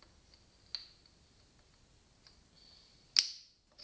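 Small clicks of a piston and connecting rod being handled and fitted among an engine's cylinder studs, with one sharp metal click near the end.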